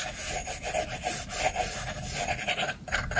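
Kaweco AL Sport mechanical pencil with 0.7 mm lead scratching across sketchbook paper in a run of quick, faint sketching strokes.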